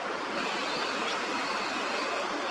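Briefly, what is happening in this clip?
Steady rushing noise of flowing water, with a few faint, short high calls over it.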